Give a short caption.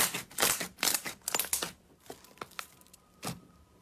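Glossy glitter slime being pressed and stretched by hand, crackling in quick runs of sticky pops and clicks.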